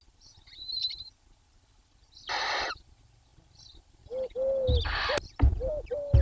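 Barn owls at the nest: an owlet's rasping hiss about two and a half seconds in, then in the second half another hiss with a quick series of short rising-and-falling chirps and a couple of low thumps, the owlet's hissing being its food-begging call while the adult feeds it.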